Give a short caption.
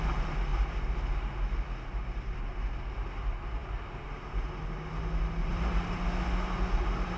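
A vehicle's engine running under way.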